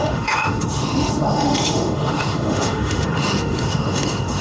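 A fork mashing boiled potatoes with cheese, soft squishing and the tines scraping and ticking against the container, with one sharp knock about half a second in.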